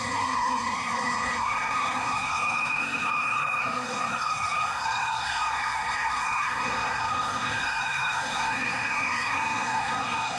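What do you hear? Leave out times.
Several fire truck sirens sounding together.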